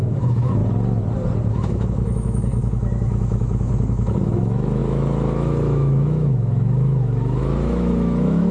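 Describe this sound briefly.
Polaris RZR side-by-side's turbocharged twin-cylinder engine running at low speed.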